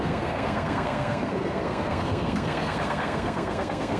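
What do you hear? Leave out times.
Freight train of boxcars and refrigerated boxcars rolling past: a steady rumble of steel wheels on rail with occasional clicks.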